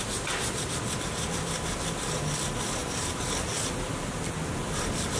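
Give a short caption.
Hand nail file rasping back and forth over a UV-gel nail in faint, quick, even strokes, shaping the gel wall at the tip for an interlocking French.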